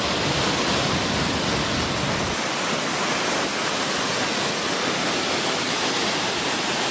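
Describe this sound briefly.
Waterfall plunging into a shallow pool: a steady, unbroken rush of falling and splashing water.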